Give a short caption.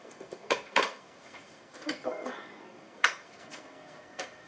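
Scattered clinks and knocks of kitchen utensils against a countertop blender's jar and lid as soup is put in and the lid fitted.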